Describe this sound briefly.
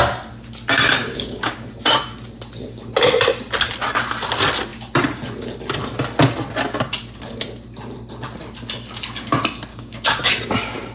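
A spatula scraping wet puppy food out of small metal cans into a plastic bowl, with scattered clinks and taps.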